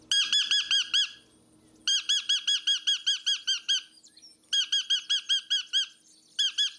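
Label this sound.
parrot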